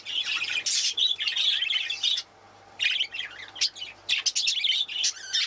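Budgerigars chattering and squawking in quick, short calls, with a brief lull about two and a half seconds in.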